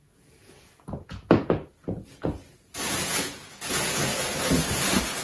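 A few knocks and thuds as a pair of heeled shoes is set down, then steady rustling of packaging as hands dig through a cardboard shipping box.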